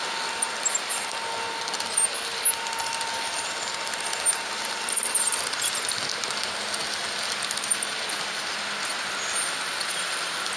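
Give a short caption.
H0-scale model train running along its track, heard from the locomotive.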